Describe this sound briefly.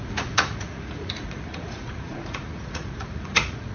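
Scattered sharp clicks and taps, about a dozen at irregular intervals, from hands handling plastic and metal parts inside a partly disassembled HP LaserJet Pro 400 M425 laser printer, over a low steady background hum.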